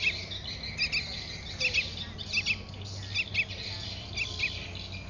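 Sooty-headed bulbul fledglings calling: repeated short, high chirps, mostly in quick pairs, about once a second, the begging calls of hand-reared young birds.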